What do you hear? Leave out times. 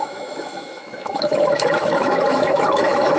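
Scuba diver breathing through a regulator underwater.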